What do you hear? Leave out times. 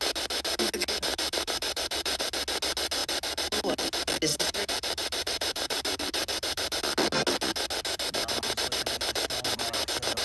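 Spirit box (ghost box) sweeping through radio stations: steady static chopped into rapid, even pulses.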